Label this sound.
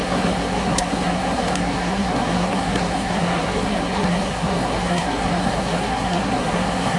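hum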